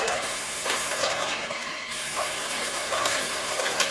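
Water poured onto a hot threaded steel rod, sizzling and hissing into steam with scattered crackles, along with the splash of the stream running off the rod.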